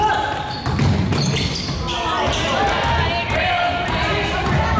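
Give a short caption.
Basketball game in a gym: a ball repeatedly bouncing on the court, with indistinct shouts and voices of players and spectators echoing in the hall.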